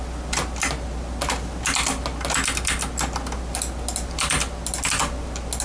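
Computer keyboard keys tapped in short, irregular bursts of clicks.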